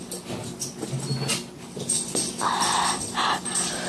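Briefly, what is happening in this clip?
A child breathing out hard through the mouth with the tongue stuck out, reacting to the sting of extreme-sour candy, among faint scattered clicks and rustles.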